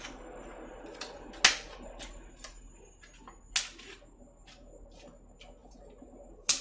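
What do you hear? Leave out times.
Plastic cling wrap stretched over a plate of frozen dumplings being pierced with a chopstick to vent it for the microwave.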